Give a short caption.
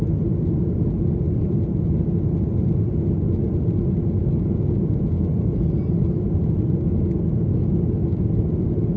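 Cabin noise inside a Boeing 737-800 climbing after takeoff: its CFM56-7B jet engines and the airflow make a steady low roar with a faint hum in it.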